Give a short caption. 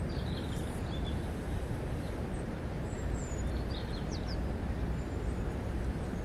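Steady rush of river water flowing over a stony bed, with short high bird chirps scattered over it.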